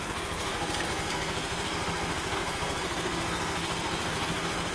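Suzuki Burgman 125 fuel-injected scooter's single-cylinder four-stroke engine idling steadily, with an even low pulse.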